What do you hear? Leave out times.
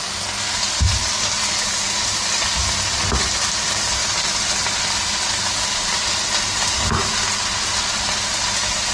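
Chicken and bell peppers sizzling steadily in a frying pan while being stirred with a spoon.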